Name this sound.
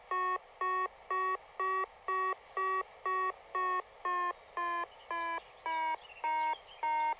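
altimeter beeper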